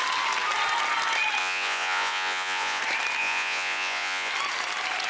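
A crowd applauding steadily, with faint cheering voices over the clapping.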